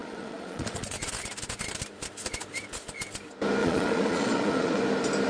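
MIG welding arc crackling and sputtering as cutlery pieces are welded, starting about a second in and lasting just under three seconds. It stops suddenly, and a steady hum follows.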